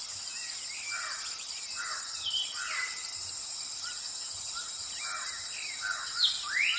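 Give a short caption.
Birds calling with repeated short falling whistles over a steady, high-pitched insect drone.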